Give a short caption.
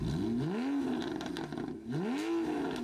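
Porsche 911 (991) 3.8-litre flat-six engines with aftermarket performance exhausts, stationary.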